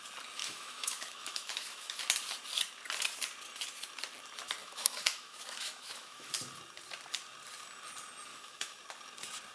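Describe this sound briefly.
Folded paper instruction leaflet rustling and crinkling as small hands unfold it, in scattered small crackles and clicks.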